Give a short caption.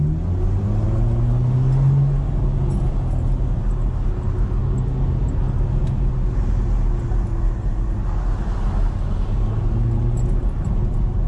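Chevrolet Camaro engine heard from inside the cabin while driving through town.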